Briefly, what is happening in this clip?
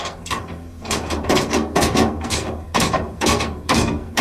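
Clicking and light metal clinks from a hand tool working a fastener inside a washing machine's sheet-metal cabinet.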